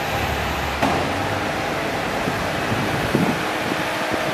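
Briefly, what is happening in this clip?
Cummins diesel engine of a 2012 Laymor Sweepmaster 8C construction sweeper running steadily as the machine drives slowly.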